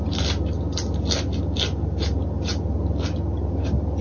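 Close-up chewing of a mouthful of crisp fresh lettuce wrapped around stir-fried pork: a run of sharp, crisp crunches, about two or three a second, that stop shortly before the end.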